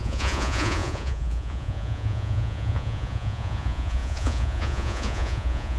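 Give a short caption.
Kubota KX057 mini excavator at work.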